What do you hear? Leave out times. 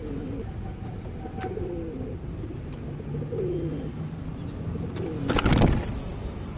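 Feral rock pigeons cooing repeatedly, low rolling coos that swoop in pitch.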